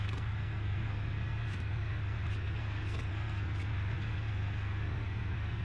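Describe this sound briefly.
A vehicle engine running steadily with a strong low hum, and a few faint ticks over it.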